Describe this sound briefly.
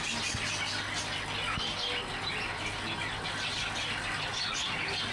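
Steady low hum of an aquarium's internal power filter, with birds chirping on and off in the background.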